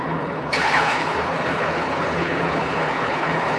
Soundscapes > Urban
A truck unloading some miscellaneous supplies for painters, a few things clatter and clang on the ground occasionally.